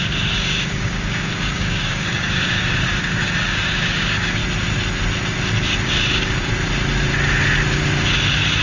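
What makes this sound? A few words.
motorcycle engine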